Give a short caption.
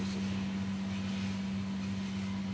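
Steady low electrical hum of an energized AC contactor, still pulled in while the oil differential pressure switch's time delay runs before it trips.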